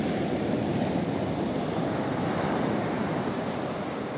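Ocean surf breaking and washing up a sandy beach: a loud, steady rush that swells and eases slightly near the end.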